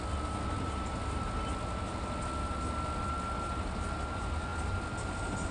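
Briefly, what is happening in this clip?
Ashok Leyland BS-3 bus engine running steadily at road speed, heard from inside the driver's cab, with a thin high whine that slowly rises in pitch.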